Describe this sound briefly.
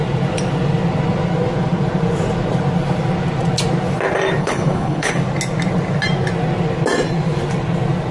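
Kitchen utensils clinking against dishes and pans: light taps throughout.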